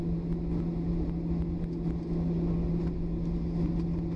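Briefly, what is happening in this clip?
Cabin noise inside a Boeing 737-800 moving on the ground: a steady, loud rumble of its CFM56 engines and rolling gear.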